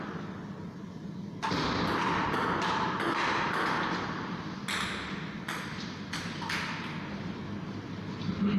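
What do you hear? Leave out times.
Table tennis rallies.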